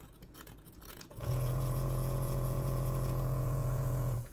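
Vacuum pump of an electric desoldering tool switched on for about three seconds, a steady low buzz with a hiss of rushing air, sucking molten solder off a circuit-board joint; it starts and cuts off abruptly. A few faint clicks come before it.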